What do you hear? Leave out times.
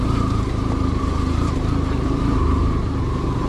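A motor vehicle's engine running steadily while on the move.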